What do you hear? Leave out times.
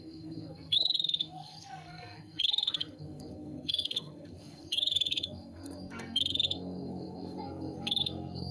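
Female canary calling.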